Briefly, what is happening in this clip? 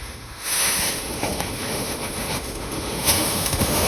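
Rustling and handling noise of plastic trash bags being moved about in a dumpster, over a steady hiss.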